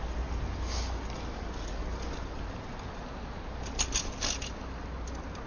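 Wind and road rumble on a bicycle-mounted action camera while riding, with a few sharp rattles and clicks from the bike about half a second in and again a little after the middle.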